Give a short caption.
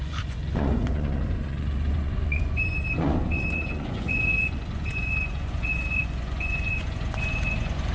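Thaco Forland FC950 4WD truck's diesel engine running steadily under load on a rocky slope, with a few sharp knocks as its chained tyres strike rock.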